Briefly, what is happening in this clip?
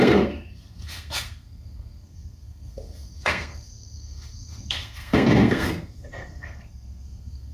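Hand tools and the metal parts of an old push reel mower being handled on a table as a wheel is taken off: a series of separate knocks, clunks and scrapes.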